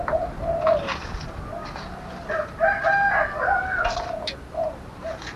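Spotted dove cooing faintly in short groups of low coo notes. Around the middle, a louder, higher call from another bird sits over the coos.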